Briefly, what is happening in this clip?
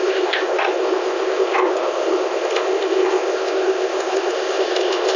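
Heavy-machinery engine running steadily, with a few short knocks.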